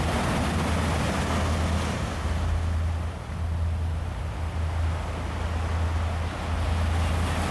富岡里, Taitung City - near the fishing port
Sound of the waves, Aircraft flying through, The weather is very hot, in the coast near the fishing port, Yacht
Zoom H2n MS +XY
6 September 2014, 09:18